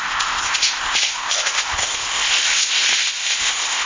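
A small tree coming down after being cut with a chainsaw: a run of cracking and snapping as its branches break through the undergrowth. The chainsaw's engine runs low underneath.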